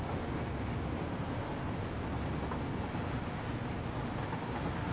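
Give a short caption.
Steady low rumble of a moving vehicle.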